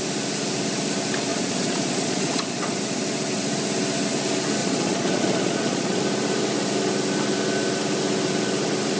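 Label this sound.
thermoforming machine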